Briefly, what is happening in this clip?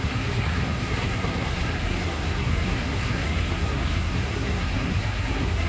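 2006 Suzuki Boulevard C50's 805 cc V-twin engine idling steadily, a low even pulsing beat that holds without revving.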